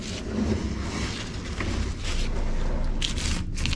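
Rustling and scraping of old papers and debris handled by gloved hands in an old ammunition box, in short irregular bursts over a low rumble.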